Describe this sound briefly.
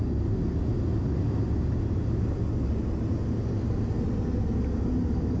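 Steady cabin noise of an Airbus A340-300 in cruise: a low rumble of airflow and engines.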